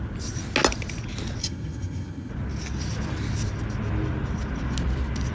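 A small flat-tipped hand tool scraping and gouging a groove into a wooden stick in light scratches, with two sharp clicks close together about half a second in.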